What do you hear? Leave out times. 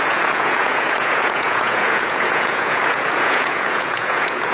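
A large crowd applauding continuously, many hands clapping at once.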